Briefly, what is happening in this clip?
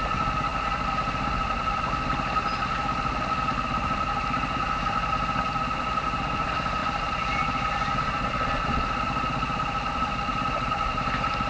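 A sailboat's auxiliary engine running steadily at low speed: a constant low rumble with a steady high whine over it.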